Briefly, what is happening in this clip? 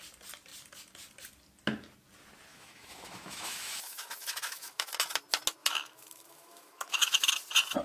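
A paper towel rubbed in spells of strokes over the rough, bare surface of a sandblasted pan.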